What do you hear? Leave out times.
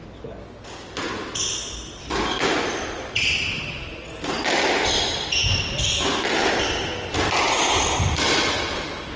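Squash rally.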